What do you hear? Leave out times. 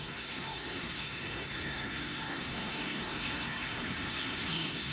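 Steam-driven sawmill running.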